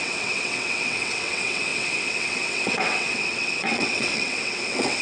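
Screwdriver and small metal parts clicking and tapping against a steel electrical outlet box as it is put back together: about five short, sharp clicks scattered through the second half. A steady high-pitched whine runs underneath.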